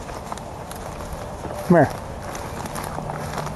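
Footsteps walking outdoors, with scattered faint steps and crunches throughout. About one and a half seconds in, a man calls out a short, loud 'come here' that drops steeply in pitch.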